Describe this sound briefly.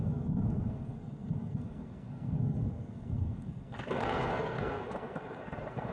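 Thunder rumbling over rain.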